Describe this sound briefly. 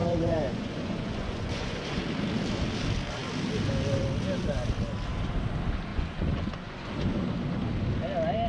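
Steady wind buffeting the microphone over the rumble of a golf cart rolling along pavement.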